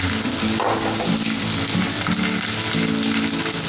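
Onions, cashews and raisins sizzling in hot ghee in a stainless-steel pressure cooker pan, with a wooden spatula scraping and stirring through them as some are lifted out. There is one sharper knock about a second in.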